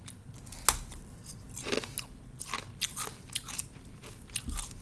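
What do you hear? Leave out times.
A thin slab of ice being bitten and chewed: a continuous run of sharp, irregular crunches and cracks, with a low steady hum underneath.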